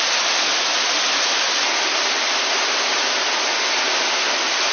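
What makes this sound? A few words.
water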